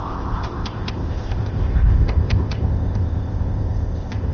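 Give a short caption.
Steady low rumble of wind on the microphone, with short, sharp high clicks: a few scattered early.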